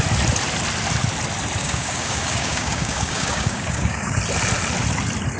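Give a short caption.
Small waves lapping and washing over the stones of a rocky river shore, a steady wash of water noise, with wind buffeting the microphone in low rumbling gusts.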